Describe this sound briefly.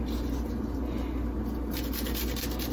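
Garlic clove rubbed on a rasp-style hand grater, making faint, quick scraping strokes.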